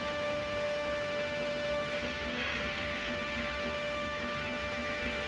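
PRINZ CUTSTAR 11 kW lumber-package trimming station running, a steady loud mechanical noise with a constant whine through it.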